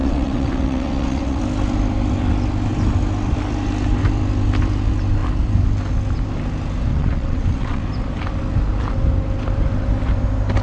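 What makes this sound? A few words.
footsteps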